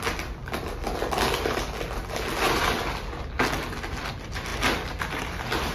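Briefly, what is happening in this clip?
Rustling and crinkling of a chador, a long cloth wrap, being gathered up, lifted and shaken open.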